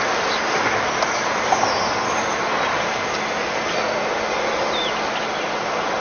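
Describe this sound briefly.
Outdoor ambience: a steady hiss of background noise with faint, high-pitched bird calls and chips scattered through it, and a few short, sharp clicks.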